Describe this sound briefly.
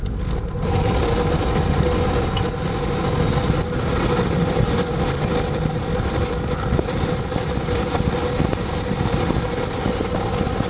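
Steady drone of a car on the move: low engine and road rumble with a constant hum over it.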